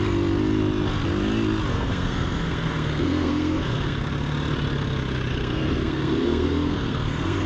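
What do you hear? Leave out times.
Dirt bike engine revving up and down again and again as the throttle is opened and closed.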